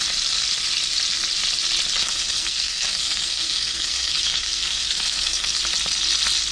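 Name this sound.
sizzling oil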